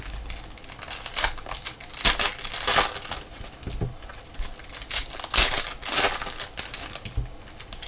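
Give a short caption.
Plastic and foil trading card pack wrappers being torn open and crinkled, in irregular bursts.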